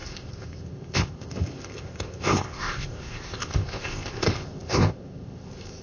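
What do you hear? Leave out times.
Thick fluffy slime being stretched, folded and pressed by hand, giving off irregular small crackles, pops and squelches.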